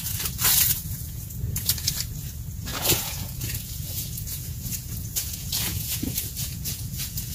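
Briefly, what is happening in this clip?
Wood campfire crackling, with many scattered sharp pops and snaps.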